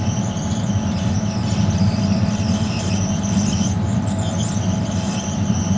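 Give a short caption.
Hot air rework station blowing onto the resistors around a chip on a desktop motherboard: a steady rush of air over a low hum, with a high whine that wavers in pitch.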